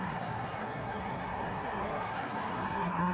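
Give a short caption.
Road traffic: cars passing and engines running, a steady wash of noise that changes abruptly several times.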